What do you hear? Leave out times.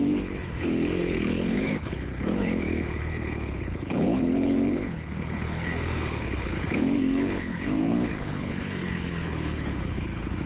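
Kawasaki 250F motocross bike's single-cylinder four-stroke engine, heard from on board. It revs up and drops back again and again as the rider opens the throttle, shifts and rolls off around the track, with a few short knocks and clatter.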